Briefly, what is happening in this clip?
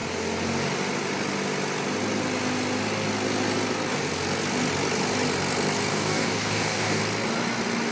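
An engine running, its pitch stepping up and down.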